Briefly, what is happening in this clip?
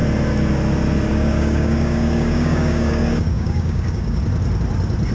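ATV engines running close by, the nearest one's pitch wavering up and down with the throttle.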